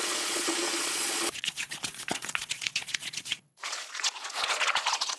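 Water running steadily from a tap, changing about one and a half seconds in to irregular splashing as hands are washed under it, with a short break about three and a half seconds in.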